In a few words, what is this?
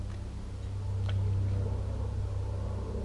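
engine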